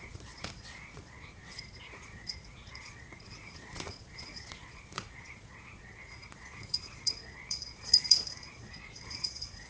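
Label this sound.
kitten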